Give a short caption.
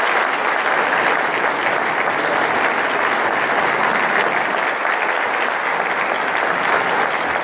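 Audience applauding steadily, a dense mass of clapping.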